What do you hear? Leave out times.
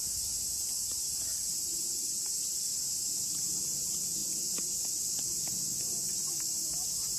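Cicadas in a summer chorus, a steady high-pitched drone with no break. Beneath it are a low rumble and faint distant voices.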